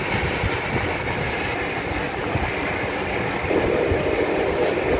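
Steady background rumble and hiss, growing louder with an added hum about two-thirds of the way through.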